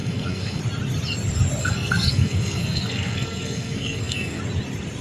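Scattered short bird chirps, a few a second at times, over a steady low rumble.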